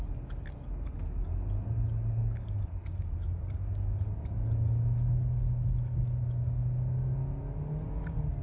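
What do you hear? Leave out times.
Hyundai Tucson heard from inside the cabin while driving slowly on snow: a steady low engine and road drone that climbs in pitch as it speeds up.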